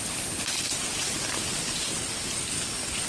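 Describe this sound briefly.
Wood fire crackling under a bamboo grill: a steady hiss with a few sharp pops.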